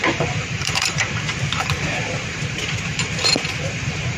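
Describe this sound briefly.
Steel wrench and screwdriver clinking against a rocker-arm adjusting screw and locknut on a Mitsubishi 4G13 engine during a valve clearance adjustment. Scattered sharp metallic clicks.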